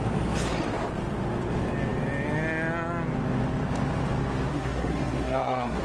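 Steady engine hum and road noise inside a moving car's cabin as oncoming trucks pass close by. A long pitched sound that rises and wavers runs through the middle, about one and a half to three seconds in.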